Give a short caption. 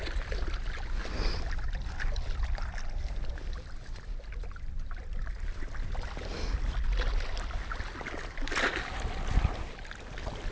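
Wind buffeting the microphone in a steady low rumble, with small waves lapping the rocky shore. A few brief clicks and rustles come from a crappie being handled and clipped onto a metal stringer.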